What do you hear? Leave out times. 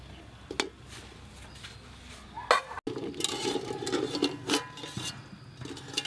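Eggs clicking against a metal pot as they are set in, a few separate knocks.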